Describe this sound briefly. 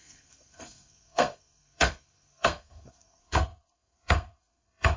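A forked wooden stake being pounded into the earth with a wooden club.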